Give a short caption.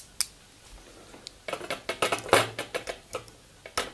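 Small clicks and rattles of model-kit parts and tiny screws being handled and fitted.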